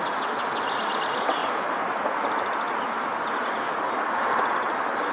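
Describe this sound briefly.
Steady outdoor background noise, with faint rapid high twittering of small birds in stretches.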